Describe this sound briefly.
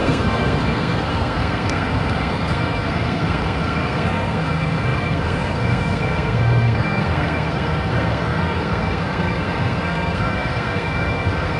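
Railroad grade-crossing bell ringing steadily over the rumble of the last freight cars rolling past.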